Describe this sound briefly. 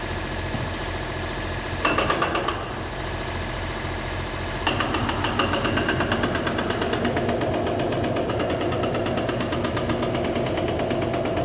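Heavy construction machinery on bridge demolition work running steadily with a fast, rattling pulse.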